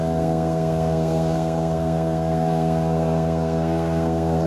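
Radio-control model aircraft engine running steadily at a constant low speed, an even idle with no change in pitch.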